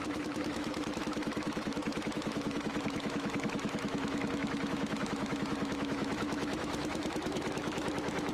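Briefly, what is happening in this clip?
Orsi Argo tractor's single-cylinder two-stroke hot-bulb engine pulling a plough at full throttle: a rapid, steady stream of sharp exhaust beats.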